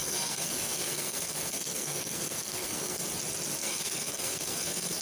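Meat-mince kebabs sizzling steadily as they shallow-fry in a little oil in a frying pan. The sizzle swells a little as more kebabs are laid in.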